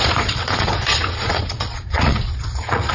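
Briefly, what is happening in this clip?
Paper pages of a handmade junk journal being turned by hand: soft rustling broken by a few sharp page flicks.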